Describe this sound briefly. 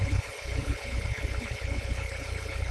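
Low, steady rumble of a car engine idling, heard from inside the cabin, with a faint steady whine above it.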